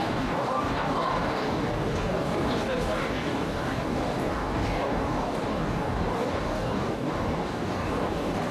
Deak Ferenc Ter Underground - deak ferenc ter minus one
People walking and talking on the minus one level of the metro station deak ferenc ter, from far the escalator and trains are audible. A lot of other stations are renewed, this one is still old.